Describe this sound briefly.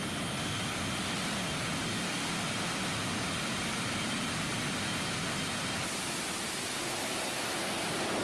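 The Shockwave semi truck's three jet engines running hard.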